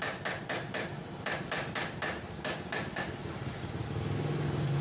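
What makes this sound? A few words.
hammer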